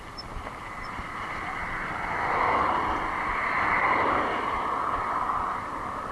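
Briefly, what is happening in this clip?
A van passing close by on the road.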